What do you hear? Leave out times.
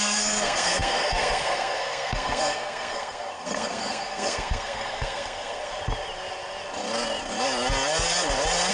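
Suzuki RM85 two-stroke engine revving hard.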